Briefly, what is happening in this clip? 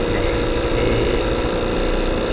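A steady low hum with several fixed tones, running evenly at a constant level.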